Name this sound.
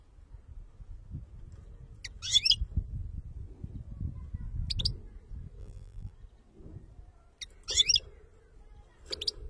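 goldfinch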